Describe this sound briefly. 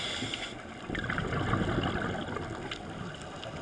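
Scuba diver breathing through a regulator, heard underwater through a GoPro's housing.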